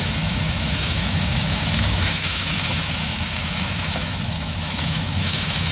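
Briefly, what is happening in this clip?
Chopped choy sum greens sizzling as they are stir-fried in a wok, with a steady hiss that swells a few times as the spatula turns them and a low hum underneath.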